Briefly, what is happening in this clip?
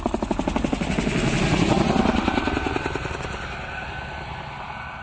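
A motor passing by with a rapid chopping pulse.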